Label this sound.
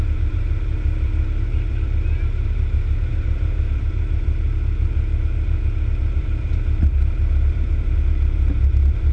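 truck engine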